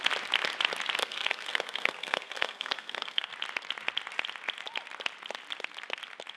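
Audience applauding, the clapping thinning and fading out toward the end.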